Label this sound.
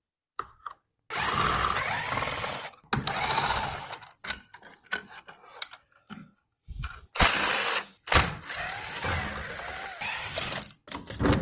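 cordless drill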